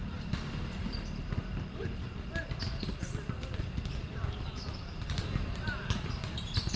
National Chi Nan University, Taiwan - Basketball court
Basketball court, Insect sounds, Traffic Sound
Nantou County, Taiwan, 25 April 2016, ~18:00